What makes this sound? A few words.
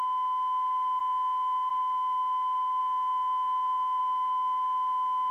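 test tone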